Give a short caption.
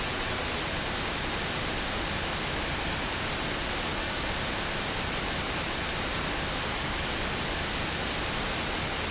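Steady, loud pink-noise-like hiss from a relaxation soundtrack, with faint short high tones sounding on and off above it.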